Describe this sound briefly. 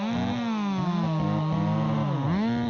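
Modified two-stroke chainsaw held at full throttle through a series of cuts. Its pitch sags each time the chain loads into the wood and recovers between cuts.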